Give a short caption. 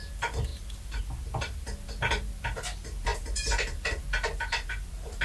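Bantam hen brooding in a straw nest box: near silence broken by scattered small clicks and rustles.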